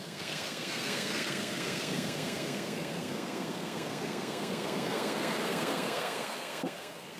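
Ocean surf washing up on a sandy beach, a steady rushing noise, with wind on the microphone. A single sharp click about six and a half seconds in.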